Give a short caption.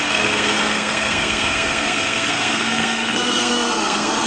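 Prestige electric mixer grinder running at full speed, grinding roasted coconut and spice masala with water into a fine paste in its steel jar.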